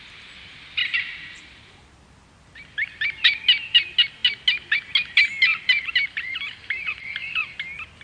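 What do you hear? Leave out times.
Birds calling.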